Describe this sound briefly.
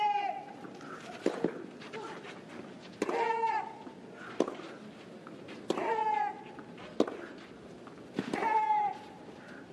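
Tennis rally on a clay court.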